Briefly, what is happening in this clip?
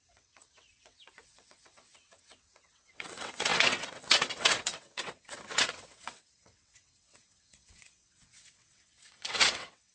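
Dry split bamboo slats clattering and rustling as a stack of them is gathered up, in a run of loud, irregular bursts.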